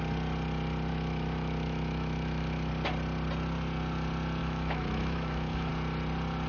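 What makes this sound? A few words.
small engine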